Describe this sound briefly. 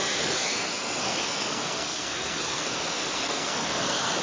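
Pressure washer spraying a high-pressure water jet onto a mud-caked skid-steer loader.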